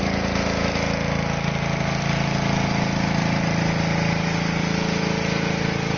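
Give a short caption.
Pressure washer running steadily, its engine humming under the hiss of the high-pressure water jet from the wand striking the concrete.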